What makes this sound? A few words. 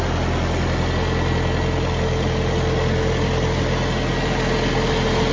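reefer engine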